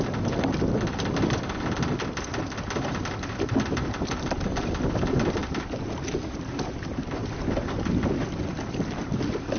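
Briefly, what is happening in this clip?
Wind buffeting the microphone over choppy water, with water lapping and splashing around a small boat and many small scattered ticks and drips.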